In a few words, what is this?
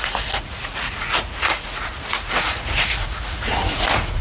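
fabric tearing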